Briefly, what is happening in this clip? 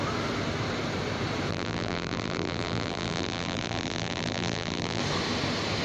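Steady roar of industrial plant machinery.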